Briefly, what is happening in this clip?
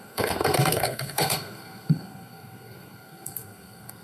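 Typing on a computer keyboard.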